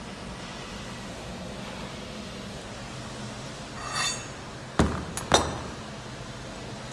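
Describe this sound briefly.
Metal tools clanking on the forklift's steel frame.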